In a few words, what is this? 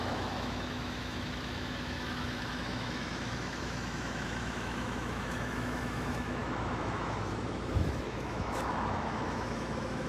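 traffic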